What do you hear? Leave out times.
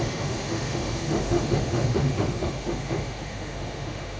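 Indesit front-loading washing machine spinning at high speed, a steady motor whine over the rumble of the drum.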